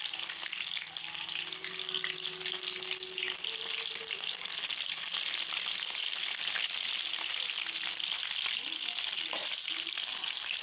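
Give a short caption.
Breaded chicken pieces deep-frying in hot oil: a steady sizzle with many small crackles.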